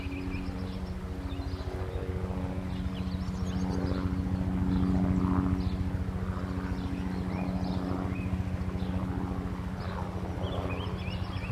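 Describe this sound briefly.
DJI quadcopter drone's propellers humming steadily, with short high chirps, like birds calling, scattered throughout.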